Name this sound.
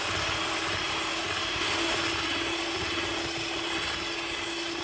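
hand mixer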